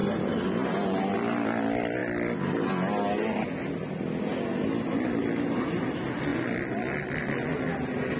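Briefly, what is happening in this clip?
Motocross dirt bike engines revving up and dropping back as the bikes ride the track and pass close by, the pitch climbing and falling again several times.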